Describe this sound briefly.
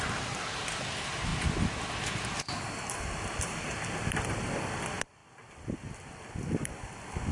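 Thunder rumbling in a summer thunderstorm.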